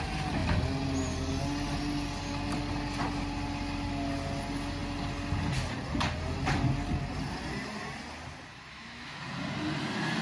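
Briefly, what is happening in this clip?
Volvo side-loading garbage truck with a Bucher body working along the kerb: diesel engine and hydraulics running with a steady whine that drops away briefly and returns. Short high beeps sound now and then, with several sharp clicks and hisses such as air-brake releases.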